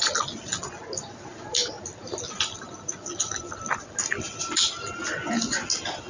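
Fingers mixing rice with fish curry on a plate, with chewing: faint wet squishes and scattered sharp clicks, the sharpest about four seconds in.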